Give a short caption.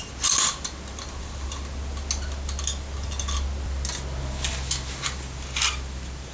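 Antique mechanical corkscrew with a brass barrel and a threaded steel shaft being worked by hand: light metallic clicks and scrapes as the handle is turned and the parts are handled.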